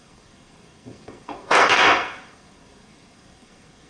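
Two sharp clacks of a hard object, about a quarter second apart, a little under two seconds in, each with a short ringing tail.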